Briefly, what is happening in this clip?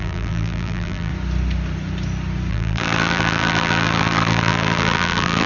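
A portable generator's engine running steadily.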